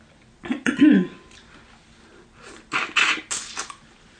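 A woman coughing and clearing her throat: a short voiced cough about a second in, then a second breathy cough near three seconds.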